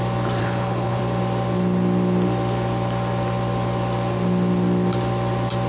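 Steady electrical mains hum whose low buzz swells briefly about every two and a half seconds, with a sharp tick near the end.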